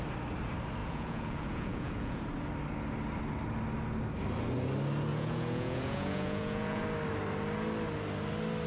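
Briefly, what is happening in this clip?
SCAT hovercraft's engine and fan running over rushing air.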